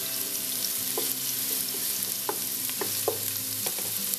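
Diced red onion sizzling in olive oil in a nonstick pan, stirred with a wooden spatula that knocks and scrapes against the pan a few times, most sharply around the middle.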